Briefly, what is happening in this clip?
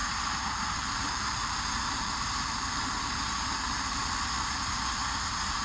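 Steady hiss of an abrasive media blaster: compressed air and grit blasting from the nozzle onto the steel body of a Mk1 Ford Transit van to strip it.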